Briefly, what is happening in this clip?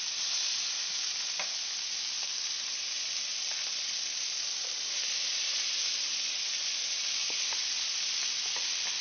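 Diced onion sizzling in hot oil in cast iron skillets, a steady hiss with a few small pops.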